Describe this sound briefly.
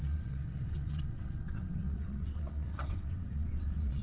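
Steady low rumble, with a few faint clicks and taps.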